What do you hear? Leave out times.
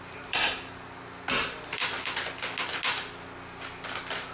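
A deck of tarot cards being shuffled and handled.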